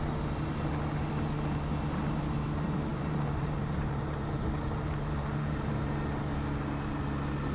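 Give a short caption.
2007 Honda Ruckus scooter's 49cc four-stroke single-cylinder engine running steadily under way.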